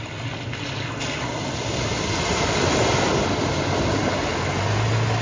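Toyota Tacoma pickup truck driving through a large muddy puddle: its engine hums steadily while water splashes and sloshes around the tyres, growing louder as the truck comes closer.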